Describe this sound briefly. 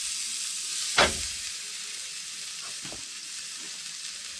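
Pork shoulder steaks sizzling steadily on a propane barbecue grill grate.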